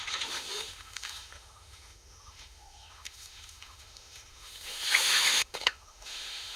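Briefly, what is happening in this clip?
A run of cooking sounds in short cuts: raw rice poured into a steel bowl, pouring and liquid sounds, and a metal spatula stirring and scraping in a large steel pot, with scattered clicks and knocks.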